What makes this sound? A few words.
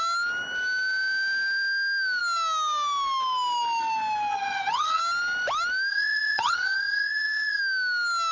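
siren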